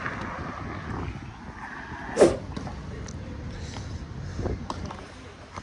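Steady low outdoor rumble, with one short, loud, sharp sound about two and a half seconds in and a fainter one near five seconds.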